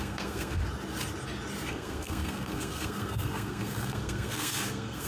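Hands handling journal paper and a plastic pouch: soft rustling and small taps and clicks, with a louder crinkle of plastic about four and a half seconds in.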